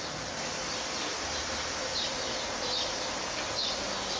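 Short high chirps repeating about once a second over a steady background hiss, like a small bird calling.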